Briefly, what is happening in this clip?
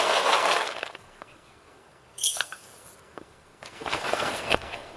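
A kraft-paper rice bag rustles and crinkles and uncooked rice rattles into an aluminium pot, with sharp metal clinks as the pot is handled.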